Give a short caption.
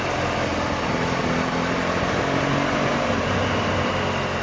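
BMW R1200GS Adventure's boxer-twin engine running under heavy wind noise.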